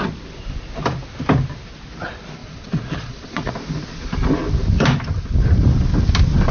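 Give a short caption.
Plastic tailgate interior trim panel of a Ford Kuga knocking and clicking as it is tugged by hand to pop its retaining clips free. The clicks are irregular.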